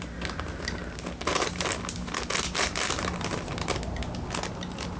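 Crinkly mystery-key blind-bag wrapping being handled and pulled open, giving irregular crinkles and small tearing sounds. The packet is hard to open.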